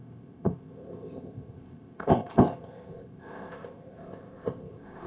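Glass bowls and a spatula clinking: a light knock just under a second in, two sharp knocks close together a little past two seconds, then a few softer taps as egg yolk batter is folded into whipped egg whites in a glass mixing bowl.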